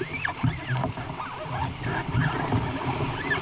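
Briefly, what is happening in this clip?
A canoe running whitewater rapids.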